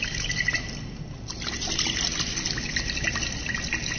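Water trickling and splashing inside a glass conical flask, with many small irregular clicks, as the cooled reaction mass is dissolved in a little water.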